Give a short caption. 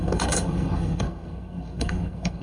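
A handful of irregular sharp clicks and knocks.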